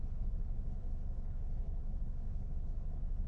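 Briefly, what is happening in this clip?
Toyota GT86's 2.0-litre flat-four boxer engine idling at about 1000 rpm, a steady low rumble heard from inside the cabin.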